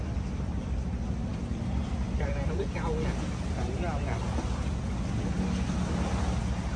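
A steady low engine rumble throughout, with faint voices in the background about two and a half seconds in.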